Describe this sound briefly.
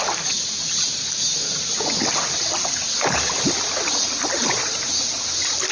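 Water sloshing and splashing right at the microphone as a swimmer kicks with fins at the surface, in uneven strokes. Under it runs the steady rush of a small waterfall pouring into the pool.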